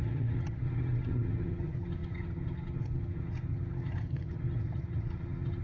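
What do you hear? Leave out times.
BMW E36 engine heard from inside the cabin, driven hard on a track: revs climb and drop again and again through gear changes under a steady low drone. Occasional short clicks and rattles are heard over it.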